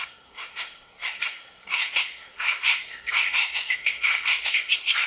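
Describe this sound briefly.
Francolin calling.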